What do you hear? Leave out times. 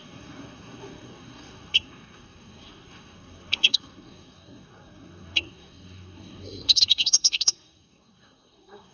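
European goldfinch singing.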